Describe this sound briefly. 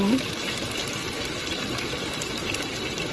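Steady crackling hiss of a steak sizzling in a frying pan, blended with rain pattering on the SUV's roof.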